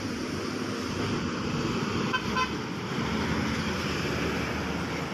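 A DLTB Co Ankai coach and then a box truck driving uphill close past, their engines and tyres making a steady, loud noise. Two quick horn toots come about two seconds in.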